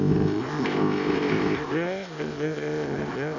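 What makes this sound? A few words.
snowmobile engine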